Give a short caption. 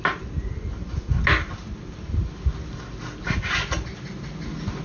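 Kitchen knife slicing raw pork on a wooden cutting board.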